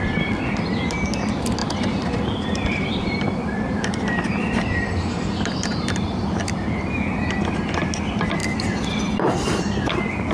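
Light, scattered metallic clicks and taps as a small oil can is worked against a Mamod MM2 model steam engine to oil it, with two louder clicks near the end. Birds chirp in the background.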